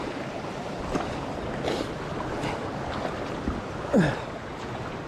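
A bicycle moving over a rough, steep track: a steady rushing noise with scattered knocks and clicks. One short, loud sound falls steeply in pitch about three and a half seconds in.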